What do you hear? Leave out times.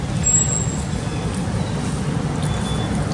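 Steady low rumble of outdoor background noise.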